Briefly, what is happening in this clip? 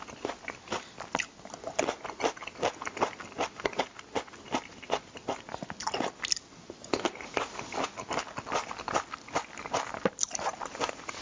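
Person chewing cherry tomatoes close to a clip-on microphone: a continuous run of many small bites, clicks and mouth smacks, with a few brief lulls.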